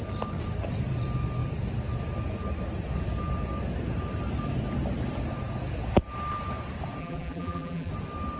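Refrigerated box truck's engine running with its reversing alarm beeping in a steady repeating pattern; one sharp knock about six seconds in.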